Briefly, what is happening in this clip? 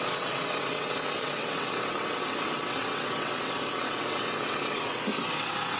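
Small homemade steam engine running fast at full throttle, a steady mechanical whine with steam hissing over it.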